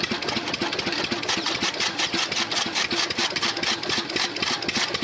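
12 hp single-cylinder diesel engine running steadily under load, belt-driving a chaff cutter that is chopping green fodder stalks: a fast, even clatter of knocks over the engine's chug.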